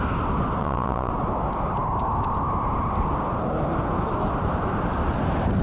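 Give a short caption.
Wind rushing over the microphone of a selfie-stick camera on a tandem paraglider in flight: a loud, steady, rumbling noise.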